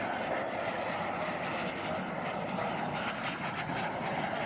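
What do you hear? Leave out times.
PZL-Mielec TS-11 Iskra jet trainer's single turbojet engine heard in flight overhead: a continuous jet noise whose tone slowly sweeps up and down as the aircraft moves across the sky.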